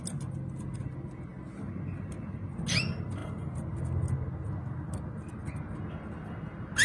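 Canaries in a wire cage giving two short, faint, rising squeaky calls, one about halfway through and one near the end, with light scattered clicks between them.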